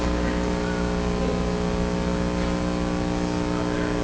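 Steady electrical mains hum in the audio system: an unchanging stack of low tones with faint hiss, and no other event.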